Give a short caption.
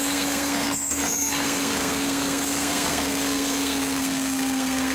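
A FiatAllis AD20B crawler dozer's replacement Iveco diesel engine running hard with a steady drone while the machine rips tough, rocky ground with its rear ripper.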